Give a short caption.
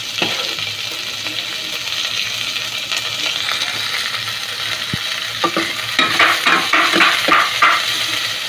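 Pork, garlic, onion, ginger and tomato sizzling as they sauté in oil in a stainless steel pot, with a utensil stirring through them.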